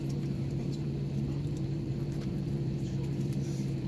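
Airbus A321-231's IAE V2500 engines at idle during taxi, heard inside the cabin: a steady hum with two constant low drone tones over a broad rushing noise.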